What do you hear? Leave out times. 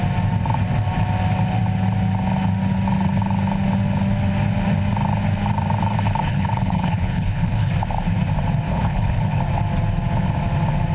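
1994 Mazda Miata's 1.8-litre four-cylinder engine under hard acceleration on track, heard from inside the cabin.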